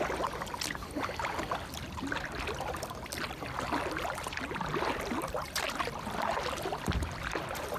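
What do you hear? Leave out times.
Kayak paddle working on calm river water: repeated splashes and drips as the blades dip in and lift out, stroke after stroke.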